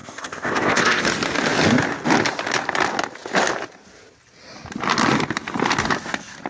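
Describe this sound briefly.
Plastic wrapping and bags of dry dog food crinkling and rustling as they are handled and shifted inside a cardboard box.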